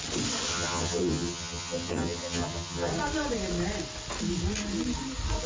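Pork belly sizzling on a hot barbecue grill, a steady hiss, with a few sharp clicks of utensils.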